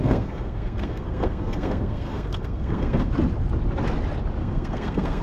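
Choppy water slapping against the hull of a small aluminium dinghy, with wind buffeting the microphone in a steady low rumble.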